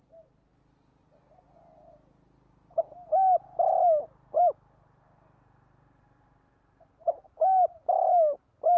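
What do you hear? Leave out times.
Spotted dove cooing.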